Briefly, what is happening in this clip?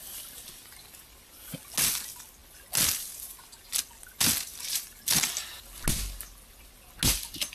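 Machete chopping at saplings and brush.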